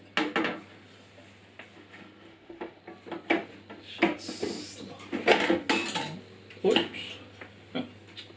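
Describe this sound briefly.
Irregular metal clinks and knocks as the metal saw table of a Parkside PBS 350 A1 bandsaw is fitted onto its mount, the table and its fixing parts knocking against the saw's frame.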